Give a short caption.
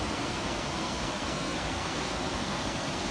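The whitewater of Rearguard Falls on the upper Fraser River rushing steadily.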